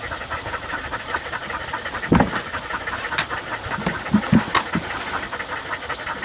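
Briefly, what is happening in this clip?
A dog panting quickly and steadily, with a few short knocks.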